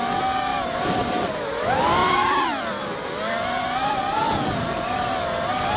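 Reptile Martian 220 five-inch racing quadcopter's brushless motors and propellers whining in flight, picked up by the camera on the quad itself. The pitch rises and falls with the throttle: up about two seconds in, down around three seconds, and climbing again near the end.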